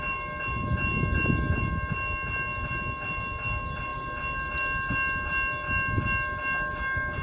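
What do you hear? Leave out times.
Railroad level-crossing warning bell ringing in rapid, even strokes while the crossing gates come down.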